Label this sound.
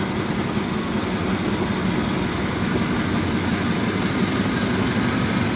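freight train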